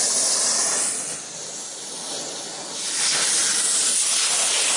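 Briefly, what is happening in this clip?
Enrich Fogger 6 bed bug sprayer hissing out its spray in two long bursts.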